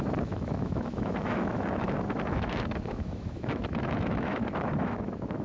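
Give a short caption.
Wind buffeting a phone microphone over the wash of surf breaking in the shallows, loud and gusty.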